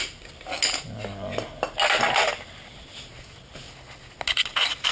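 Steel sockets and hand tools clinking and rattling in a metal tool tray as a hand rummages through them, in short bursts about two seconds in and again near the end.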